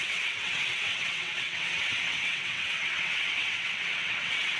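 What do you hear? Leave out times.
Steady loud hissing fizz from a chemical bath as a basket of steel bolts is dipped and worked in it.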